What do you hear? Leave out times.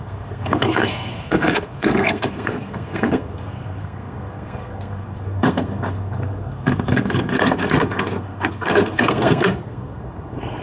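Bolts, brackets and hand tools clinking and clattering against metal in irregular bursts, with sharp single clicks, as the engine mount hardware is handled and fitted back in place.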